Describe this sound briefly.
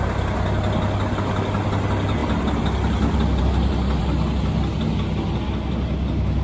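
KiHa 40 diesel railcar's diesel engine idling steadily at the platform.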